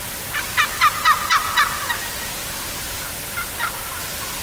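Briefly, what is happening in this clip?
Wild turkey gobbling.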